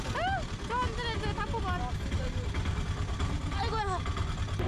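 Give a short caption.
Auto-rickshaw engine running with a steady low rumble under voices talking.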